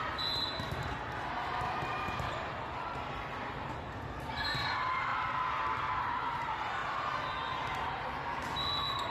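Indoor volleyball rally in a large gym: the ball struck on the serve and passes, a few short high sneaker squeaks on the court, and players and spectators calling out over a steady crowd chatter that grows louder about halfway through.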